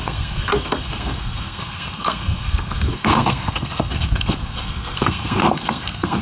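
A handful of small, irregular clicks and taps from a screwdriver working a tiny screw out of a plastic license-plate light lens, over a steady low background rumble.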